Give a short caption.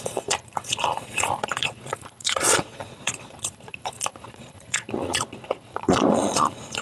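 Close-miked wet chewing and lip-smacking of curry-soaked rice and boiled egg eaten by hand, made of many sharp smacking clicks.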